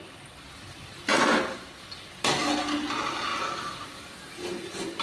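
Metal perforated skimmer knocking against the side of a metal kadai of frying oil: a sharp clank about a second in, a second clank a second later that rings on briefly, then a few lighter knocks near the end.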